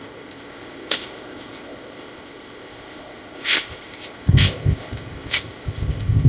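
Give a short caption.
Someone pushing through tall grass and brush: a few scattered sharp snaps of stems and twigs.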